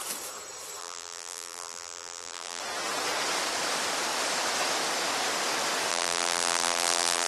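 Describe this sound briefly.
Rainforest insect chorus.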